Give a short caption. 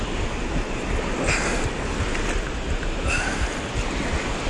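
Wind buffeting the microphone over the rush of river current, steady and mostly low rumble.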